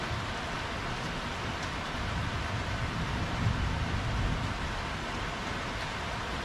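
Heavy rain falling steadily on a wet tiled patio, an even hiss. A low rumble swells in the middle and fades again.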